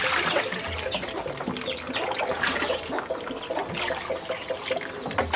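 Water pouring and trickling with small splashes, and two sharp knocks close together near the end.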